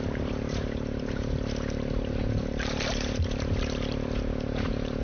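Water splashing and trickling, with a brief louder splash about three seconds in, over a steady low mechanical hum.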